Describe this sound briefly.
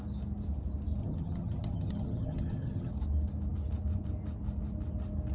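Soft, irregular ticks and scratches of a fine watercolour brush dabbing small strokes onto paper, over a steady low room hum.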